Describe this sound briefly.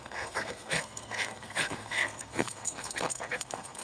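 A small dog playing tug-of-war with a plush toy, making quick, busy play sounds with its breath and mouth amid jostling and rustling, dense and continuous throughout.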